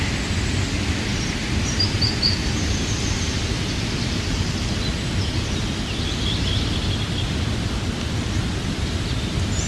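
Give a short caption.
Steady rain with forest birds chirping now and then.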